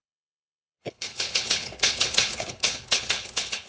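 Silence for about a second, then a manual typewriter typing: rapid key strikes, several a second, running on to the end.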